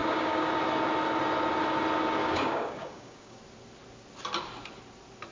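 Nardini MS1440 geared-head engine lathe running at 1800 rpm, a steady whine of several tones. About two and a half seconds in there is a click and the spindle winds down, stopping within about half a second. A few light clicks follow near the end.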